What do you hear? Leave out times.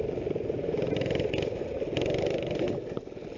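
Go-kart's small engine with an aftermarket exhaust, running hard as the kart drives along, its pitch wavering up and down with the throttle.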